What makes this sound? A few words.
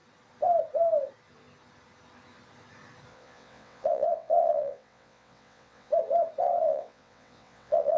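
dove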